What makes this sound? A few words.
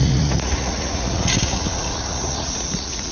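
vehicle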